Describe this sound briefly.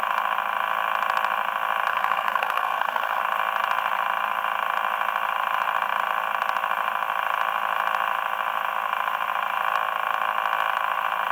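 Motorboat engine running steadily with the boat under way, an unbroken even hum with no change in pitch.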